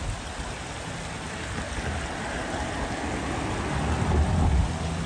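Steady outdoor rushing noise, with a low rumble that swells about four to five seconds in.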